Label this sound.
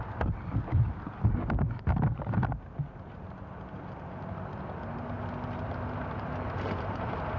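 wind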